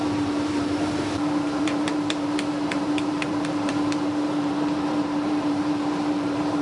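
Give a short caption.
Table saw and its dust collector running with a steady drone and a held hum.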